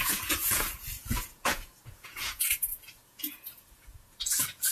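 Footsteps and clothing rustle of a person walking off across a carpeted floor: a run of irregular soft knocks and rustles, thinning out after about two seconds.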